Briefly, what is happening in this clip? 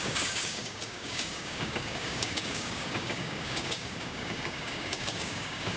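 Container wagons of a long freight train rolling past at close range: a steady rumble with wheels clicking over the rail joints.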